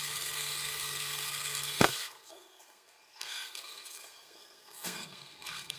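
Radio-controlled car's electric motor and drivetrain whirring steadily with a low hum, cut off by a single sharp knock about two seconds in. After that it goes much quieter, with a few short, fainter noises.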